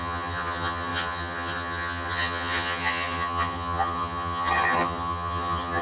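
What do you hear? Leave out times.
Bacon sizzling quietly in an aluminium mess tin on a gas burner.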